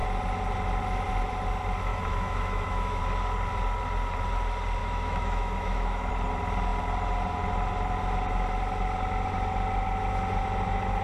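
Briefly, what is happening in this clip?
Motorcycle cruising at a steady speed: an even engine note under loud wind noise rushing over a helmet-mounted camera.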